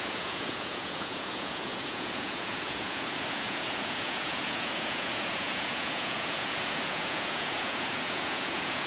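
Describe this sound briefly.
A 70-foot waterfall rushing: a loud, steady wash of falling water.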